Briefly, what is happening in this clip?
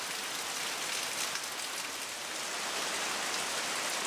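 Rain falling steadily: an even hiss with scattered drop taps.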